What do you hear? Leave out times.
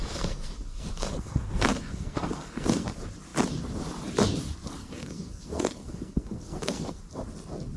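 American bison calves grazing right at the microphone: irregular tearing and crunching of grass being cropped and chewed, with soft hoof steps on the turf.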